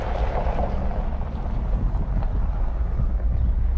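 Pickup truck driving, heard from inside the cab: a steady low rumble of engine and tyres, with wind buffeting on the microphone.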